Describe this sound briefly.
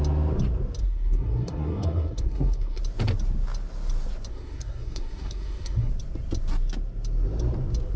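Car engine and road noise while driving, the engine note rising in pitch several times as the car accelerates.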